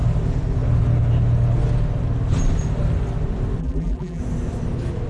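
Irisbus Agora S city bus's diesel engine running under way, heard from inside the passenger cabin as a loud low drone that eases off gradually in the second half. A single sharp knock about two seconds in.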